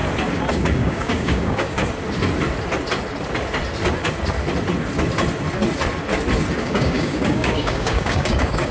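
Passenger train rolling along the track, heard from an open-air car: a steady rumble of wheels with frequent irregular clicks and knocks over the rails.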